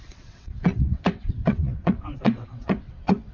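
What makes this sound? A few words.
striking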